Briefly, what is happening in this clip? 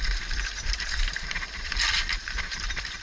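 Mountain bike rolling downhill over a rocky, gravelly trail: steady tyre crunch and rattling of the bike, with a low rumble underneath and scattered sharp knocks, a few louder ones standing out.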